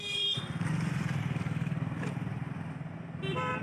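A motor vehicle engine running close by with a fast, even pulse, and short horn toots just after the start and again near the end.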